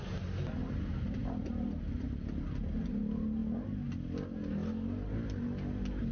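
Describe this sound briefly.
Motor vehicle engine running close by over steady street traffic rumble.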